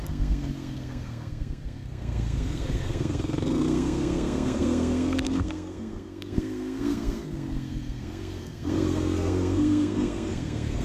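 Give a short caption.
Dirt bike engine under way on a trail, the throttle opening and closing repeatedly so the engine note rises and falls, easing off briefly a few times before pulling again.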